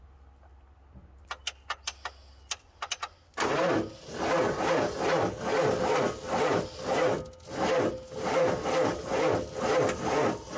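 Ford 7.3L IDI V8 diesel engine cranking on its starter, run off a portable jump starter pack, for about eight seconds: a steady starter whine under a slow, labouring rhythmic pulse, stopping abruptly without the engine catching. A few sharp clicks come just before the cranking begins.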